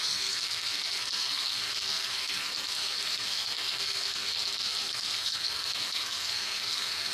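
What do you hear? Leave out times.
Steady, crackling hiss, high in pitch and unchanging throughout.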